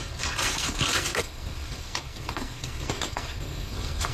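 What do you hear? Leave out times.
Skincare packaging and a sheet mask being handled up close: scattered sharp clicks and taps.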